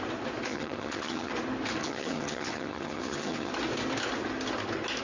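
Plastic wheat-flour packet crinkling and rustling in a string of short crackles as a cup is dug into it to scoop out flour.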